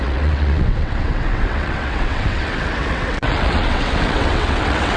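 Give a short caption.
Steady outdoor noise: wind buffeting the microphone with a low, gusting rumble, over the wash of road traffic.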